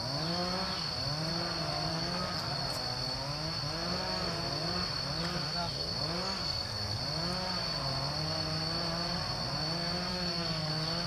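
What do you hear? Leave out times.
Insects droning in one steady high-pitched tone, with a lower hum beneath that wavers up and down in pitch throughout.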